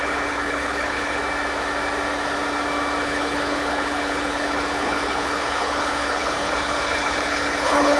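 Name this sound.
CNC machine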